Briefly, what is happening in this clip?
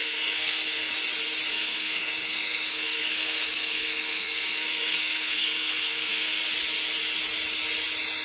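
TIG welding arc laying a cap pass on a steel pipe joint.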